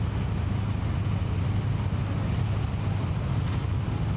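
Low, steady engine rumble of a hot rod coupe pulling slowly away.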